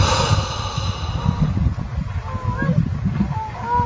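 A man's sharp, breathy gasp or exhale in the first second, an exasperated reaction. Under it runs a low, uneven rumbling, with a few faint short chirps in the second half.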